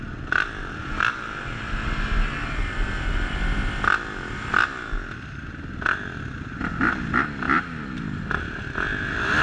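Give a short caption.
A row of motocross bikes idling at the starting gate, their riders blipping the throttles in many short, sharp revs while waiting for the gate to drop.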